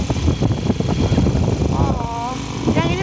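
Engine and road noise from the vehicle the recording is made from, a dense low rumble while it drives along, with a voice speaking briefly near the end.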